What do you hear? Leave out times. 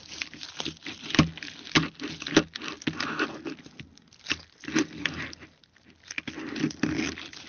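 Knife and fork cutting through a roasted German pork hock whose skin was roasted hard and crispy.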